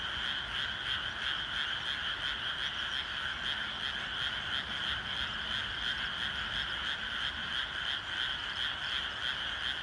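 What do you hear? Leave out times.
A dense chorus of many frogs calling without a break, a steady wall of fast-pulsing calls in which no single voice stands out.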